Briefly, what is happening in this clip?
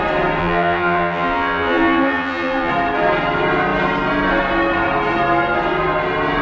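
Ring of ten bells in D-flat (tenor 38 cwt), cast in 1892 by John Taylor & Co., being rung full circle in change ringing: an unbroken, evenly paced stream of overlapping bell strikes, heard from the ringing room below the bells.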